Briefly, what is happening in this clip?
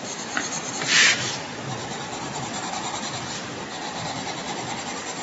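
Pasteltint coloured pencil scratching faintly on colouring-book paper in quick, even back-and-forth strokes.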